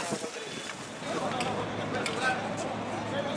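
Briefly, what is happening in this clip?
Men's voices talking indistinctly over one another.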